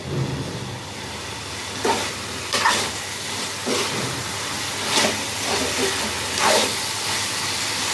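Eggplant pieces sizzling in a metal kadhai with a little water just added to soften them, the sizzle swelling steadily. A metal spatula scrapes and knocks against the pan about six times as the pieces are stirred.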